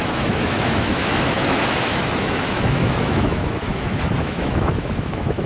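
Typhoon-driven sea waves crashing over a seawall and water surging across a concrete floor, with strong wind buffeting the microphone. The surge is loudest about two seconds in.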